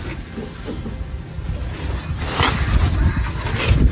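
Clothing rustling and scraping on concrete, with phone handling noise, as a man shuffles on his back under a vehicle. There is one short, brighter sound about two and a half seconds in.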